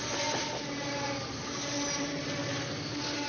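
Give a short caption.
Train running through a station.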